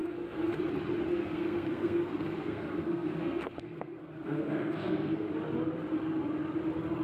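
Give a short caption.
Engine of a motor vehicle being ridden at road speed, a steady hum with wind and road noise, heard from on board.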